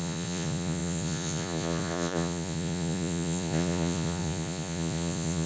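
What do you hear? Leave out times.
Steady low hum.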